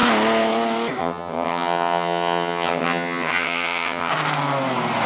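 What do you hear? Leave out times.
BMW E30 325i's straight-six engine pulling hard at high revs. The pitch climbs and drops several times through gear changes and lifts, with some tyre squeal as the car slides through the bends.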